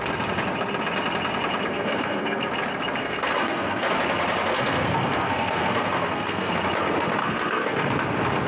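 Excavator's hydraulic concrete crusher jaws biting into a reinforced concrete slab: continuous crunching and crackling of breaking concrete with dense rapid snaps, over the working machine.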